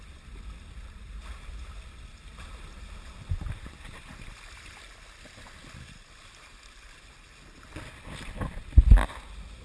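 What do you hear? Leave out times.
Water rushing along the hulls of a small Hobie catamaran under sail, with wind buffeting the microphone in a steady low rumble.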